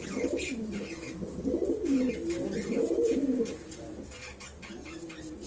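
African grey parrot making low, warbling coo-like vocalizations that bend up and down in pitch. They are loudest from about two to three and a half seconds in, then go quieter, with faint scattered clicks throughout.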